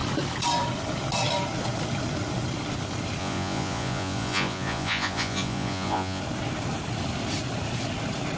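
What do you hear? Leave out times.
Metal cooking utensils clinking against cookware several times.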